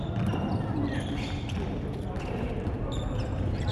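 Indoor volleyball rally in a large sports hall: the ball being struck and players' shoes on the wooden court, with players calling out.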